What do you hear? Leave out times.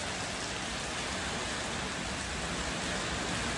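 Steady rain falling, an even hiss that holds at the same level throughout.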